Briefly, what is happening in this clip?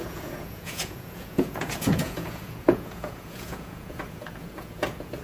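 Scattered clicks, knocks and rubbing as insulated electrical wires are pushed by hand through a knocked-out punch-out hole into an electrical panel. The sharpest knock comes late on.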